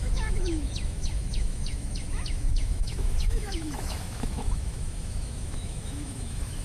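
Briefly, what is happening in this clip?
Rural outdoor ambience.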